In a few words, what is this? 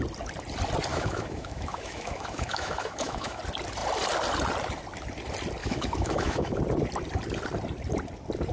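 stream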